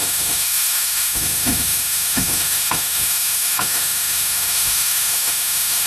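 Ground chicken sizzling steadily in a skillet as it browns over medium heat, stirred and broken up with a spatula. There are a few sharp clicks of the spatula against the pan, about two and a half and three and a half seconds in and again near the end.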